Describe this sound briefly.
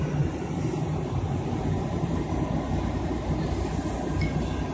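Fire apparatus diesel engine running steadily at high revs, a continuous heavy rumble as it drives the pump feeding the hose lines and the aerial ladder's water stream.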